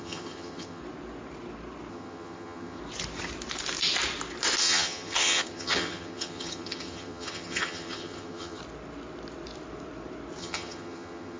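Hands pressing and squeezing a large mass of glossy slime mixed with foam beads, giving sharp wet pops and crackles. They come in a dense cluster about three to six seconds in, then thin to a few single pops.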